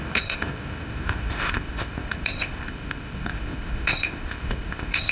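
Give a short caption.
HobbyKing ECO6 balance charger's key beeper giving six short, high beeps at uneven intervals as its buttons are pressed, with faint clicks between the beeps.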